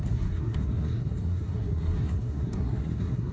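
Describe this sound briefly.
Airbus A330-300 cabin noise during landing, heard from a seat by the wing: a loud, steady low rumble with a constant hum over it.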